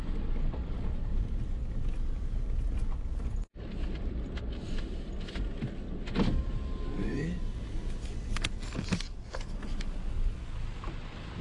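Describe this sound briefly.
Suzuki JB64 Jimny driving on a gravel forest road, a steady low rumble of engine and tyres heard inside the cabin.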